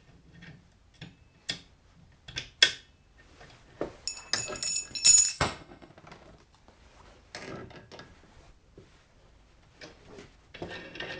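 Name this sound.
nut and bolt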